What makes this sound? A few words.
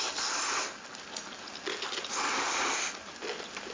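noodle slurping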